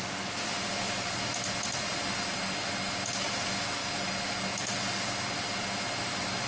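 Computer mouse clicking in three quick groups, double-clicks about a second and a half apart, over a steady low hum and hiss.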